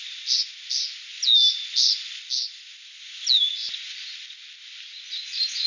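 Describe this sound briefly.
Small birds singing and chirping: repeated short, high chirps that hook downward.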